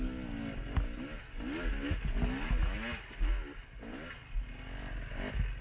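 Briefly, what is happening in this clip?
Dirt bike engine revving up and down again and again as the throttle is worked over rocky ground, with scattered knocks and clatter from the bike striking rock.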